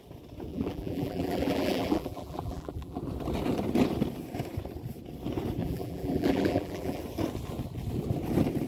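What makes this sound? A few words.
snowboard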